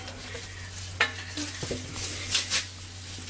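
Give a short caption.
Knocks and scrapes of a child climbing into a large pipe and crawling along it: a string of sharp knocks and rustling scrapes.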